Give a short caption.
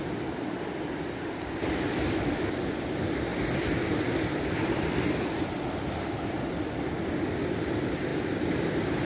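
Sea surf: waves rolling in one after another and breaking, with wind on the microphone. The sound shifts abruptly a few times.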